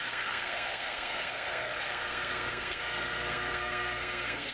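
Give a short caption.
Delta weigher bagging machine running.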